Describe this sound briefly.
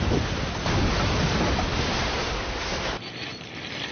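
Industrial demolition.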